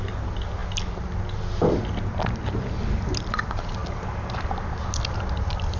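A boccette ball rolled by hand across a billiard table, with a few soft knocks and clicks as it runs and comes off the cushions, over a low room hum.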